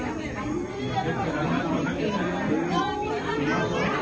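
Several people talking over one another: steady background chatter of overlapping voices.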